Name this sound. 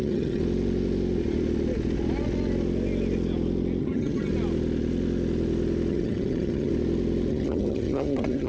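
motorcycle exhaust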